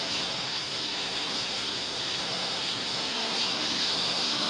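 A steady, even rushing hiss with no distinct events, brightest in the upper treble, growing slowly a little louder.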